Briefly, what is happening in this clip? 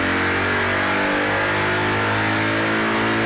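Kawasaki W800's parallel-twin engine, fitted with a Remus aftermarket exhaust, running in gear with the rear wheel driving a roller.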